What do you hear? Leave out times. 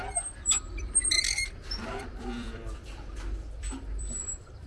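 Hand-cranked wooden well windlass turning as a bucket is wound up, with a few short high squeaks and light clicks from the crank and drum. Birds chirp faintly and quiet voices are heard.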